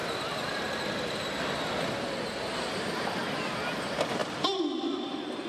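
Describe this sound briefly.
Busy arena noise: crowd voices mixed with Power Wheels battery-powered ride-on toy cars running and bumping about on a dirt floor.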